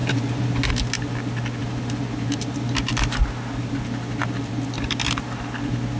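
Small scattered clicks and ticks of a screwdriver backing screws out of a netbook's plastic bottom case, in a few short clusters, over a steady low hum.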